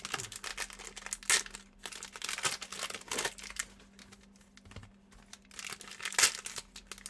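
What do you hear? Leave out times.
Packs of 2019-20 Panini Hoops Premium basketball cards being torn open by hand: plastic wrappers crinkling and tearing in irregular spells.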